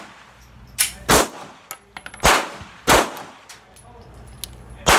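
Polymer80 PF940C, a Glock 19-pattern 9mm pistol, firing single shots at an unhurried pace: four loud shots between half a second and two seconds apart, with a quieter report just before the first of them.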